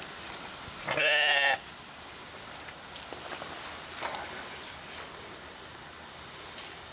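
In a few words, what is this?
sheep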